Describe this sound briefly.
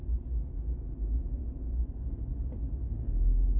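Car driving in traffic on an elevated urban expressway: steady low road and engine rumble, with a deeper hum that swells and fades several times.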